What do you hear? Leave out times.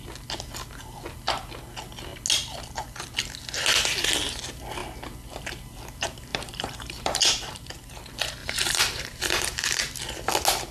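Close-up chewing of quail meat, biting and crunching through its soft bones in irregular sharp crunches.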